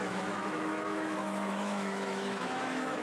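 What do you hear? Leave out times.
Several old stock cars racing on a dirt track. Their engines run together as overlapping, fairly steady engine notes at different pitches.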